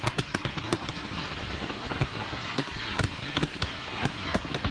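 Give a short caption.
Fireworks display: a continuous run of bangs in quick succession over a steady crackle, without a pause.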